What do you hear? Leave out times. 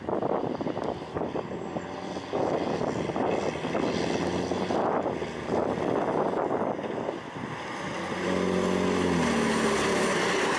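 Diesel engine of a Peterbilt 330 fire department water tanker driving past.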